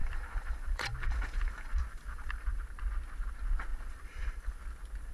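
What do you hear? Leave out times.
Mountain bike rattling and bumping along a rough dirt trail, with the camera microphone picking up low rumbling buffeting and scattered knocks as the bike jolts over the ground.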